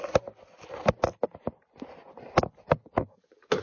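Clear plastic tackle box handled on a stone countertop: an irregular string of sharp plastic clicks and knocks.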